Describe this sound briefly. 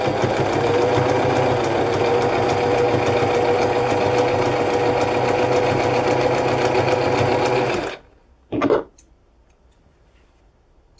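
Electric domestic sewing machine stitching a folded fabric edge.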